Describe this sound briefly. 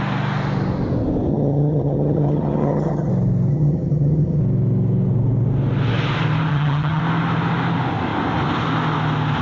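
BMW 540i (E34) 4.0-litre V8 engine driven hard. Its note holds steady and steps in pitch as it changes speed and gear, with road and tyre noise underneath.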